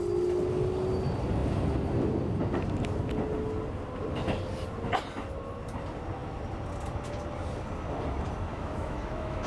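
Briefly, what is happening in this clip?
Keikyu New 1000 series train running and accelerating, heard from inside the car: the Toyo IGBT-VVVF inverter and traction motors give a whine that climbs slowly in pitch over the rumble of the wheels on the rails. A few sharp clicks come as the wheels cross rail joints.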